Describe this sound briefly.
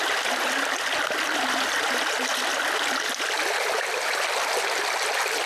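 A few rustles and knocks of someone walking through forest undergrowth.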